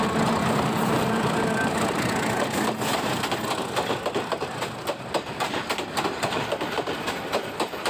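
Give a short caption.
A Bangladesh Railway diesel locomotive's horn sounds one long, loud blast, dipping briefly a couple of times, as the train approaches.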